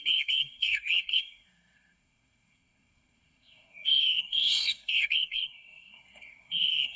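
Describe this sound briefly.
Oriental magpie-robin singing.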